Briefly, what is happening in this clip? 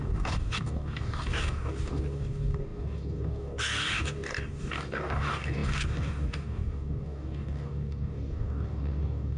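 Kayak paddle strokes: the blades dip and splash in calm water at an uneven pace, with water dribbling off them, over a low steady rumble.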